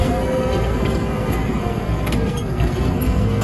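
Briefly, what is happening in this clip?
Komatsu WA100 wheel loader's 4.9-litre diesel engine running under load, heard from the cab. Its pitch rises and falls repeatedly as the revs change while it works the snow.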